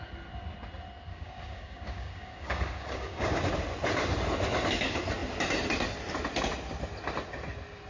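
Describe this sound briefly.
Electric commuter train passing close by, its wheels clicking over the rail joints.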